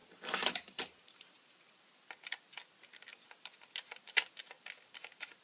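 Small plastic plug casing being handled, then a scattered run of small clicks and taps as a precision screwdriver works the screw in its back to open it, with one sharper click about four and a half seconds in.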